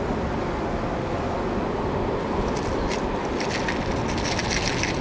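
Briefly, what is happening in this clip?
Steady rush of wind and surf on the microphone.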